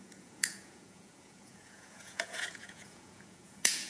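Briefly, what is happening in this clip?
Scattered sharp clicks and taps of small hard parts being handled on a wooden workbench while a kydex axe sheath is assembled.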